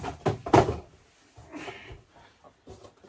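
A cardboard box being picked up and handled: a few sharp knocks and thumps in the first second, the loudest about a second in, then a brief rustle and small clicks as it is opened.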